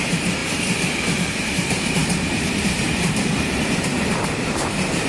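Freight wagons of a passing train rolling by at speed: a steady, loud rumble of steel wheels on rail, with a high hiss over it and repeated clacks as the wheels cross rail joints.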